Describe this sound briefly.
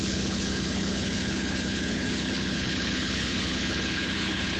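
An engine running steadily at an unchanging pitch, with a constant low hum.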